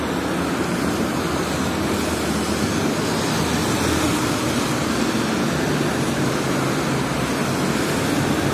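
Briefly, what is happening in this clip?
City street traffic on wet roads: steady noise of cars and tyres.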